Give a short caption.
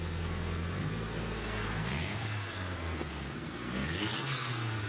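Nissan SR20DET turbocharged four-cylinder engine idling steadily.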